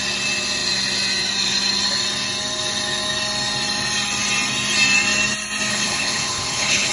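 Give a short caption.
Worn 12-volt Ametek DC air induction blower motor of a Nieco conveyor broiler running with a steady, high screaming whine over a harsh rushing noise. The sound means the motor is failing and close to dying.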